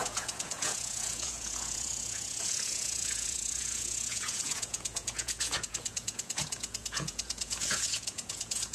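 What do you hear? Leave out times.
Lawn sprinkler spraying.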